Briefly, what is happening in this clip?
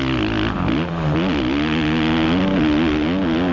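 Four-stroke Suzuki RM-Z450 motocross bike engine at race pace, its revs rising and falling over and over as the throttle is worked, with a steady rush of wind and track noise on the helmet-mounted camera.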